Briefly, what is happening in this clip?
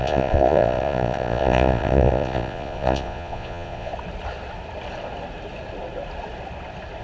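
Muffled churning of swimmers' freestyle strokes, kicks and bubbles, heard underwater.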